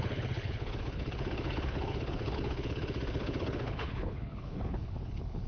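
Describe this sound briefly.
Dirt bike engines idling.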